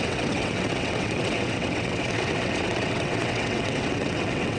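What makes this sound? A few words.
vehicle engine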